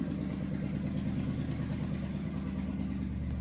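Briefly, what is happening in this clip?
1986 Ford F-150's carbureted engine running steadily on its first start after being reinstalled.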